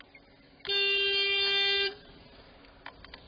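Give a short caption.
A horn sounded in two steady single-note blasts.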